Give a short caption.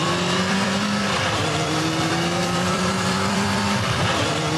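Motorcycle engine at full throttle, its pitch climbing and dropping back at each gear change, over and over, over a steady rushing noise.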